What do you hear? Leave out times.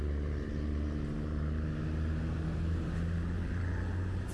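Busy street traffic: vehicle engines idling and running steadily.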